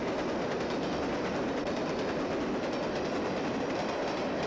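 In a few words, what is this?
model train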